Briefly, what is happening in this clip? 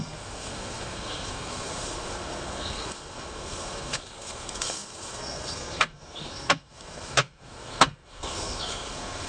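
Wooden battens and posts being handled and knocked into place while building a timber frame: scattered sharp wooden knocks.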